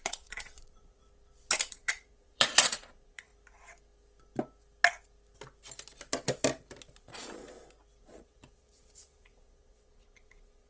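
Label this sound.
kitchen appliance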